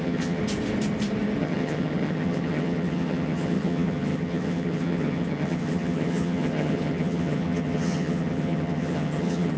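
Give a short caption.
Cabin noise of an Airbus A350-900 taxiing, its Rolls-Royce Trent XWB engines at low taxi power.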